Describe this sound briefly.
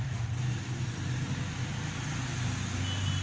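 Steady low rumble of a motor vehicle engine running nearby, like road traffic.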